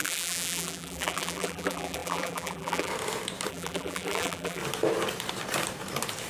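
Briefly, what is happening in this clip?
Plastic and paper lens packaging crinkling as it is handled: a plastic bag, a paper leaflet and a clear plastic shell around the lens. Several sharp clicks and knocks are scattered through it.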